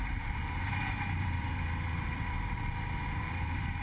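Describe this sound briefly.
Snowmobile engine running at trail speed, heard from on board the sled.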